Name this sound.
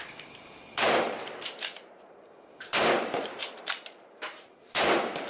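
rifle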